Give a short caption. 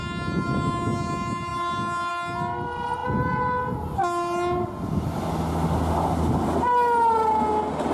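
WAP7 electric locomotive's horn.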